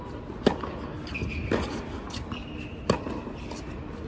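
Tennis ball bouncing on an indoor hard court: three sharp bounces, about a second or more apart.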